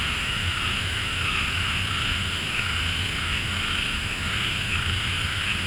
Frogs chirping, In Wetland Park